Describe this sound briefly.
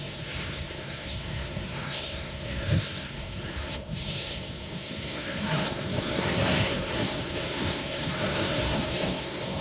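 Compressed-air spray gun hissing steadily as clear coat is sprayed, over the constant hum of a paint booth's ventilation.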